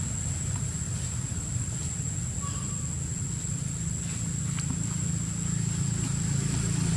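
Outdoor forest ambience: a steady high-pitched insect drone over a constant low rumble, with a few faint light ticks.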